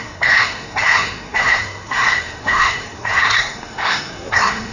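Black spider monkey giving its alarm call: a run of short, rough barks, about two a second, the call spider monkeys make when frightened.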